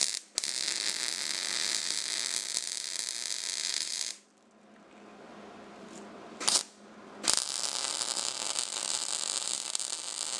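Electric arc welding: two runs of a steady sizzling hiss, the first stopping about four seconds in and the second starting again, after a couple of sharp clicks, a little past halfway.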